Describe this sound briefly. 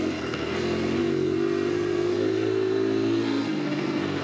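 Dirt bike engine revving hard under the rider, its pitch climbing and dropping again and again as it pulls and is shifted.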